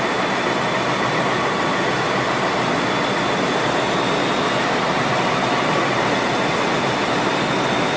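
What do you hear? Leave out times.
Heavy wheel loader's diesel engine running steadily under load, a dense noisy drone with a faint high whine over it.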